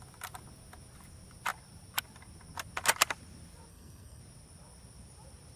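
Sharp metallic clicks and clacks as a Carcano M41 bolt-action rifle is loaded with an en-bloc clip and the bolt worked closed, ending in a quick cluster of clacks about two and a half seconds in. A steady high insect whine runs behind.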